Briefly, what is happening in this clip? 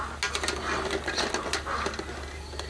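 Wire-mesh strainer clinking and scraping against an aluminium pot while scooping boiled eggs out of hot water.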